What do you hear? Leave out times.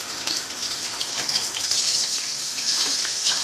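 Hot oil sizzling and crackling steadily as batter-coated prawns deep-fry.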